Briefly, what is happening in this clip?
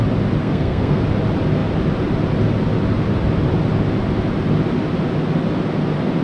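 Oxy-acetylene cutting torch flame running steadily, a continuous rushing hiss, as it heats a pressed-on transmission gear so that it will come free from its shaft.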